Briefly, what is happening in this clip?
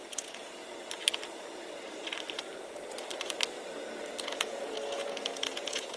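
Light, irregular clicks and taps of small nail-supply items, such as gel polish bottles and tips, being handled and set down.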